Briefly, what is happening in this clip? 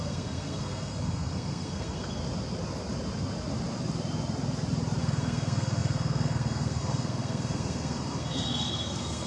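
Road traffic going by: a low vehicle rumble swells and fades several times as cars and motorbikes pass.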